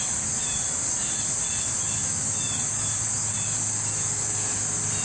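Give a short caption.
Steady high-pitched drone of an insect chorus.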